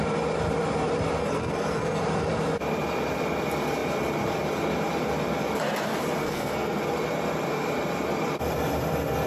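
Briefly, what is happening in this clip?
Large manual metal lathe running under power, facing a big metal tube held in a four-jaw chuck: a steady mechanical drone with a faint high whine.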